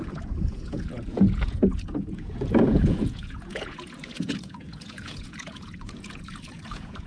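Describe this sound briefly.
Knocks, rattles and water splashing in a small boat as wire-framed crab trap nets are handled, over a low wind rumble on the microphone.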